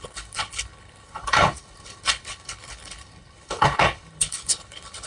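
Fingertips rubbing and dabbing wax onto a paper die-cut piece: a few short, faint scratchy rubs against paper, the clearest about one and a half seconds in and a pair around three and a half seconds in.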